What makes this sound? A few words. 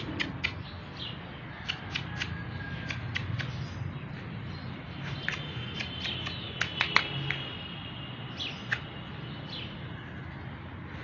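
birds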